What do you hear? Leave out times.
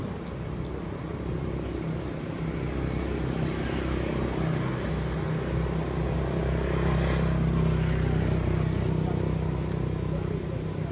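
Motor vehicle passing by.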